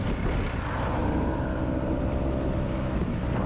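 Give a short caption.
Small motorcycle engine running while riding at road speed.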